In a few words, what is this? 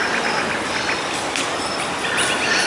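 birds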